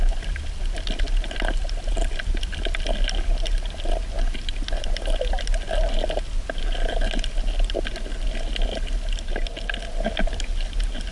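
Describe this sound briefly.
Underwater ambience on a coral reef, heard through a camera held underwater.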